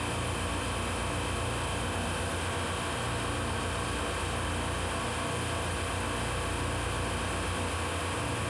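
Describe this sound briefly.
Steady machine-room noise of a supermarket refrigeration rack's running compressors: an even, loud hum with several steady tones layered in it.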